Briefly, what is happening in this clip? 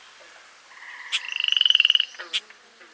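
Frogs calling.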